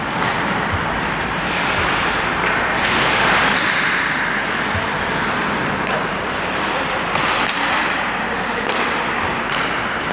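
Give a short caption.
Ice hockey skates scraping and carving on the ice, with several sharp clacks of sticks striking the puck.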